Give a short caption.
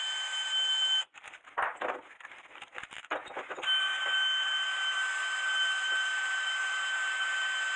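Cordless drill spinning a wire brush against a rusty brake caliper to clean it: a steady high motor whine with a scraping hiss.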